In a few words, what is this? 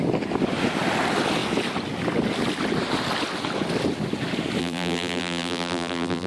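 waves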